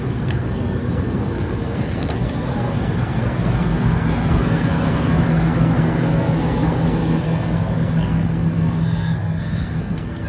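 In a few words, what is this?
shopping cart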